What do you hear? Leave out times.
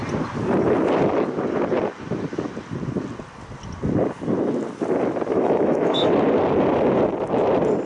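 Wind noise on the camera microphone, steady and fluctuating throughout, over indistinct distant shouts from players and spectators on an open soccer field.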